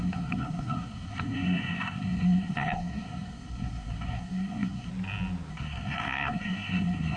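Muffled underwater sound: a steady low hum with short rasping bursts several times, the loudest about six seconds in.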